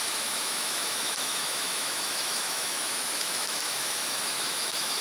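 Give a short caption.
Hardwood fire crackling with scattered sharp pops.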